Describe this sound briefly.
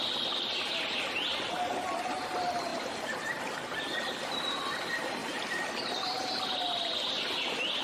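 Steady rush of water from a small waterfall, with tropical forest birds calling and singing over it.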